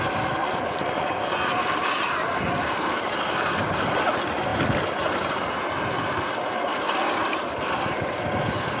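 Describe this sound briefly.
Electric dirt bike riding along a dirt track: a faint motor whine that drifts up and down in pitch with speed, over wind rush on the microphone and tyre noise, with repeated low rumbles.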